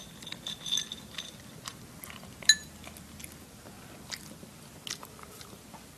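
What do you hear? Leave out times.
Toy poodle eating dry kibble from a ceramic bowl: crunching and chewing, with frequent sharp clinks against the bowl, some of them ringing briefly.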